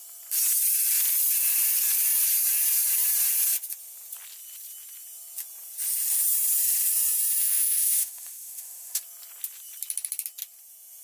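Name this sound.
power tool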